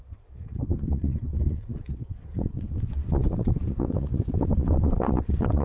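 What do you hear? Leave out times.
Wind buffeting a phone microphone in a low rumble.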